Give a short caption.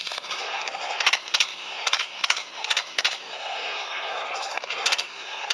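Handgun shots fired during a practical shooting stage, about a dozen sharp reports, several in quick pairs.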